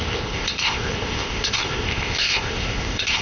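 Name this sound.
frying pan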